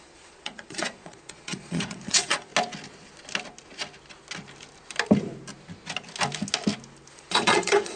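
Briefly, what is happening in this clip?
A hand tool prying and scraping around the lid of a metal bucket of old roofing tar, making irregular metallic clicks and scrapes as the lid is worked loose.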